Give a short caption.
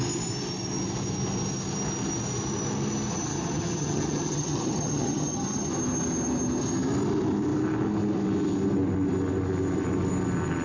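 Unlimited hydroplane's Lycoming T55 gas-turbine engine spooling up.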